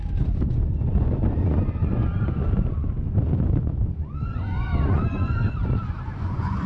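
Seven Dwarfs Mine Train roller coaster in motion: wind rushing over the microphone over the steady rumble of the train on the track, with a few sharp clicks early on. Riders' voices call out about four and a half seconds in.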